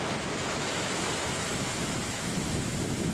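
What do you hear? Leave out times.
Ocean surf breaking and washing onto a sandy beach, a loud steady rush, with wind buffeting the microphone.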